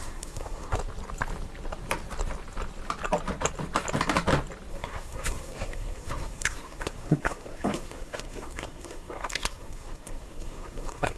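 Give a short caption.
Close-miked chewing and biting as a person eats Carbo Buldak stir-fried instant noodles and cheese-filled dumplings, with many short, sharp mouth clicks and a few longer noisy stretches.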